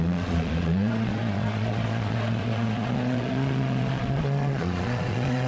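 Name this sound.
race car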